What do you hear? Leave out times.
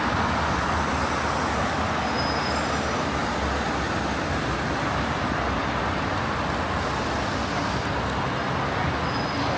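Road traffic passing close by at a city street junction: engines running low and steady.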